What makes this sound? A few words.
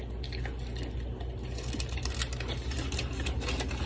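chewing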